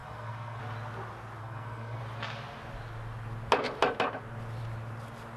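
A steady low hum, with three or four sharp knocks in quick succession about three and a half seconds in.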